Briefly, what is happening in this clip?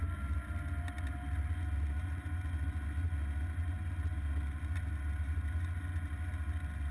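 A moving golf cart: a loud, steady low rumble of wind and road noise buffeting the mounted camera's microphone.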